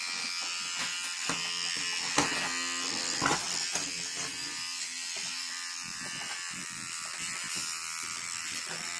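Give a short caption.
Oral-B electric toothbrush running with a steady buzz while a long-tailed macaque bites and chews on the brush head; the pitch sags briefly now and then under the load.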